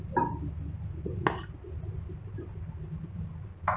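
A few soft knocks and a sharp click as butter is dropped from a spoon into an empty non-stick pan, over a low steady hum.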